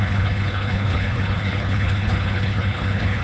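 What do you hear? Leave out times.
Steady cockpit drone of an ATR 72-600's twin Pratt & Whitney PW127M turboprops and six-bladed propellers in flight: a strong, even low hum under a constant hiss of airflow.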